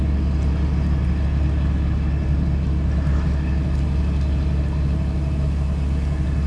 Nagranie przystani promowej oraz odpływającego promu w Świbnie.
Poland